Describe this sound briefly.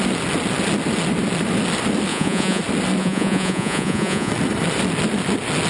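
Wind buffeting a motorcycle-mounted camera, over the steady drone of a BMW F800GS's parallel-twin engine while riding along.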